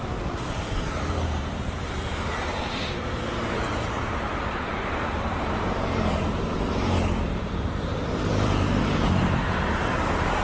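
TVS Ntorq 125 scooter's single-cylinder engine running steadily at cruising speed, mixed with wind and road noise on a microphone inside the rider's helmet.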